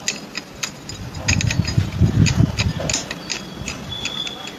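Hand-threading a nut onto the clutch hub of a Bajaj CT100 engine: a handful of light metallic clicks from the nut and clutch parts, with low rubbing handling noise in the middle.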